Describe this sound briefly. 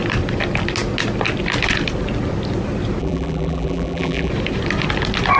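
Foil treat bag crinkling in bursts of crackles as biscuits are taken out for a chihuahua.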